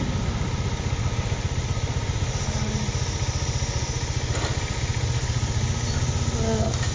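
Bajaj Dominar motorcycle's single-cylinder engine running steadily at low revs with a fast, even pulsing beat as the bike rolls slowly and idles.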